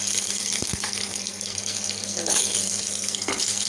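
Spices (mustard seeds, cumin, dried red chillies, curry leaves, a green chilli) sizzling in hot mustard oil in a frying pan: a steady hiss with a few sharp pops and clicks.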